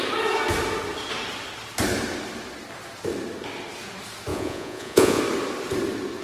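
An air volleyball being struck back and forth by hand in a rally: a series of sharp hits, about one a second, each ringing out in the hall's echo.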